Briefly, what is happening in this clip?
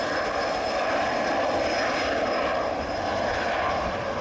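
Learjet 75 business jet's twin Honeywell TFE731 turbofans spooling up to takeoff power.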